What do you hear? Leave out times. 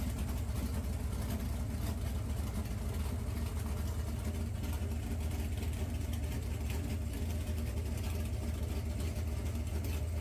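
347 cubic-inch stroker small-block Ford V8 with a hydraulic roller cam and Holley Super Sniper fuel injection, warmed up and idling steadily on a run stand, with no revving.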